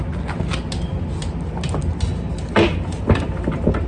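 A stack of paper index cards being flipped through and handled by hand: scattered light taps and clicks, with a louder knock a little under three seconds in and another about half a second later.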